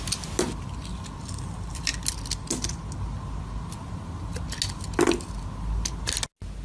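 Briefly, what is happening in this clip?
Snap-off utility knife blade cutting into a bar of soap: scattered sharp crackles and clicks as slices break away, over a faint steady hum.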